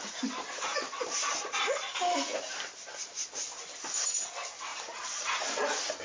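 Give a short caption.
Dog whining at a cat in short whimpers that rise and fall in pitch, with panting between them.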